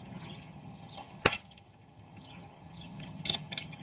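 A ratchet on an extension breaking a seized coolant temperature sensor loose from the engine: one sharp crack about one and a half seconds in, then a few light clicks near the end.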